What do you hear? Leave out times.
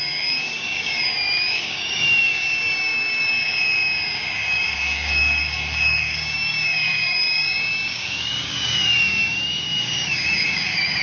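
Electric rotary car polisher whining steadily as its pad works the paintwork.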